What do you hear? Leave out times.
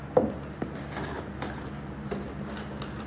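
Handling noises: a few knocks and clicks.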